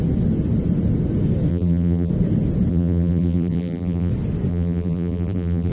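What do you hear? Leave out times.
Airliner cabin noise in flight: a steady low rumble of the jet engines and rushing air heard from inside the cabin.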